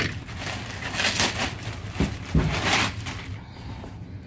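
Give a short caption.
Clear plastic packaging bag crinkling and rustling as a fabric log-carrier bag is pulled out of it and shaken open, with a few sharp crackles of the plastic.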